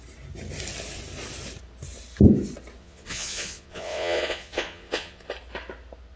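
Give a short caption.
Calligraphy paper being slid and handled on a table, a soft rubbing hiss in stretches.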